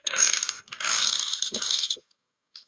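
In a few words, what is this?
computer mouse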